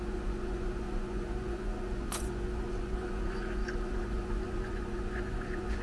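A thin stream of liquid trickling faintly into a small stainless steel milk pitcher over a steady low hum, with one sharp click about two seconds in.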